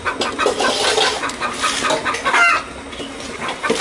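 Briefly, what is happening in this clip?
Chickens clucking in quick short notes.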